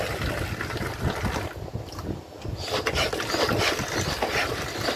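A hand-pressed manual water dispenser pump on a large water bottle being pumped, its plastic mechanism clicking and creaking as water runs from the spout into a small plastic bottle. There is a brief lull near the middle.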